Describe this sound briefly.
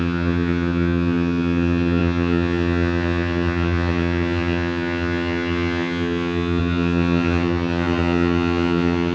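Triumph Scrambler 1200 XC's parallel-twin engine under way, heard from the rider's seat. Its pitch climbs as it pulls and drops back several times as the rider changes gear or eases off.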